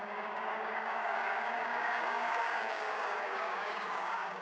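A pack of mini stock race cars running hard around the oval. The engine noise swells as they go by, loudest about two and a half seconds in, then eases off.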